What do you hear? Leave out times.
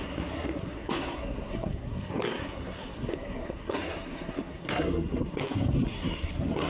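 Fireworks going off.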